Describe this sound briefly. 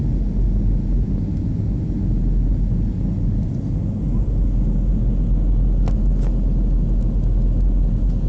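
Steady low rumble of a jet airliner's cabin in flight: engine and airflow noise heard from inside the fuselage, with a few faint clicks.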